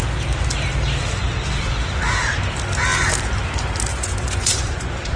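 Two short, harsh bird calls about two and a half and three seconds in, from the gamefowl or a crow nearby, over a steady low rumble. A light click comes near the end.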